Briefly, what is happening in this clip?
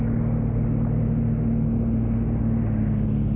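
Boat engine running at a steady drone over rushing wake water and wind on the microphone. The tone and mix change suddenly a few times.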